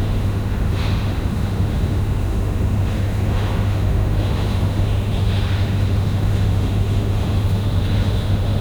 General city ambiance recorded from the flat roof of the very interesting old mosque in Delhi.
New Delhi, Delhi, India